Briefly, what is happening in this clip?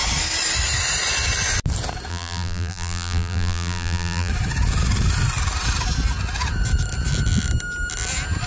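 Axial SCX24 micro crawler's small electric motor and gears whining, rising and falling in pitch, with its tyres scraping over rock. Wind rumbles on the microphone throughout, and the sound breaks off abruptly a few times.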